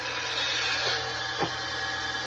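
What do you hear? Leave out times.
Belt-driven wood lathe running with a steady hum while a hand-held turning chisel cuts and scrapes the spinning wooden molinillo blank.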